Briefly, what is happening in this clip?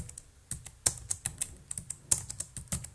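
Computer keyboard keystrokes.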